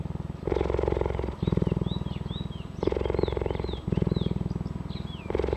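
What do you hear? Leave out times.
Cheetah purring loudly and continuously, close to the microphone.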